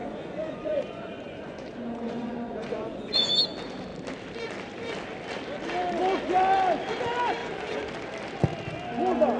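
Football stadium crowd noise of fans chanting and shouting, with a short blast of a referee's pea whistle about three seconds in.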